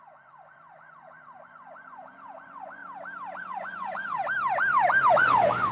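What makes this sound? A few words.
siren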